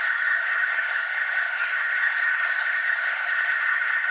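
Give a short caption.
LokSound sound decoder in an HO scale GP9 playing its EMD 567 prime mover idle through a small 8-ohm speaker: a steady, tinny sound with a few held high tones and no bass.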